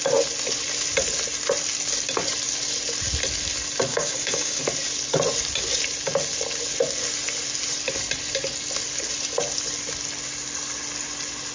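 Diced onion and garlic sizzling in hot oil in a pot while being sautéed toward browning. A wooden spoon stirs them, scraping and knocking against the pot at irregular moments.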